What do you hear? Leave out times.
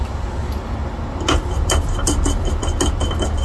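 Small metallic clicks and taps from a screwdriver and fingers working on the video head drum assembly of a 1982 Panasonic NV-366 VCR, loosening parts to remove the worn drum.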